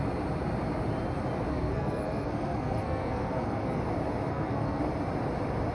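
Steady cabin noise of a Boeing 787-9 Dreamliner in flight, heard from inside at a window seat: an even rush of airflow and engine sound, heaviest in the low range, with no change throughout.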